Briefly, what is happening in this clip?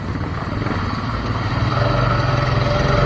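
Off-road engines running at low speed: a quad's engine running steadily.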